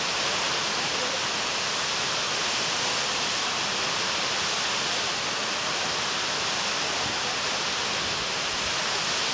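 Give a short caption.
Gullfoss, a multi-tiered waterfall, rushing steadily: an even wash of falling water with no breaks.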